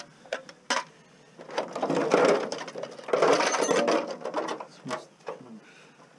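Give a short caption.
An aluminum extrusion being pulled apart by hand and stripped of its plastic and rubber trim, making irregular scraping and knocking with sharp clicks.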